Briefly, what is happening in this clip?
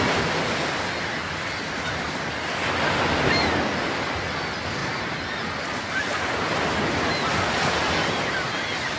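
Steady rushing of surf and wind on a beach, swelling and easing now and then, with a few brief high-pitched calls over it.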